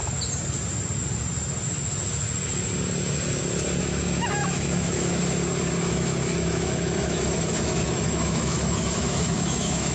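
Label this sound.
monkey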